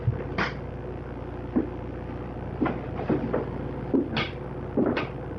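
A steady low electrical hum with about ten short, irregular clicks and knocks as the oscilloscope's controls are handled.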